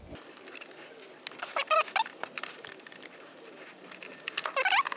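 Plastic airbox squeaking and scraping against its rubber mounts as it is wiggled loose, in short runs about two seconds in and again near the end.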